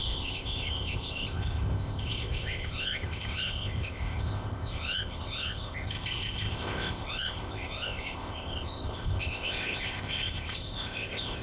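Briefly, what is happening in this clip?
Birds chirping in many short, quick calls over a low steady rumble, with a few brief clicks.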